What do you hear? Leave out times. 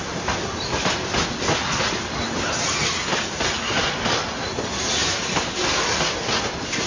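Loaded freight train of tank wagons rolling past close by: wheels clattering over the rail joints, with rattling and squealing from the cars.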